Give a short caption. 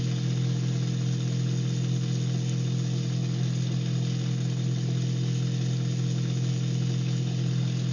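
A steady, low mechanical hum from a running motor, unchanging throughout.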